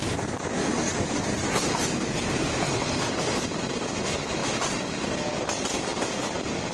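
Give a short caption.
Sagano scenic railway train running along the track, a steady rumble of wheels on rails with scattered clicks, heard at an open carriage window.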